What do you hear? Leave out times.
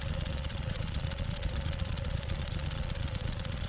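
A 2020 Harley-Davidson Softail Street Bob's Milwaukee-Eight V-twin running through KessTech twin slip-on mufflers.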